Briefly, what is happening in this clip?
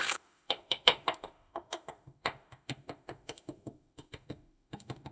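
Water pouring steadily into a small glass-lined pool.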